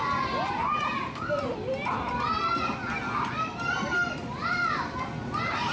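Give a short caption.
A group of young children playing noisily together, many high voices shouting and calling over one another without a break.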